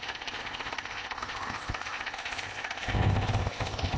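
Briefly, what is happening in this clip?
Spinning reel being wound, its gears ticking rapidly and evenly.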